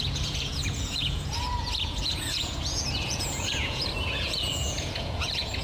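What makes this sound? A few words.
bird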